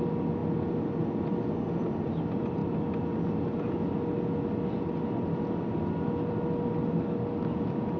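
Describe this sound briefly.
Cabin noise of an Airbus A320 descending on approach with flaps extended.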